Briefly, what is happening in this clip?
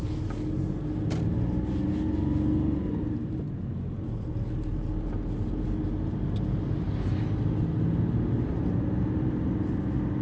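Engine and road noise of a Volkswagen car heard from inside the cabin as it pulls away from a standstill and drives on. The engine note rises as it accelerates, and rises again later in the drive.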